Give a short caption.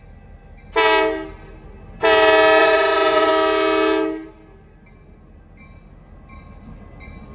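EMD SD40-2 diesel locomotive's air horn blowing for a grade crossing.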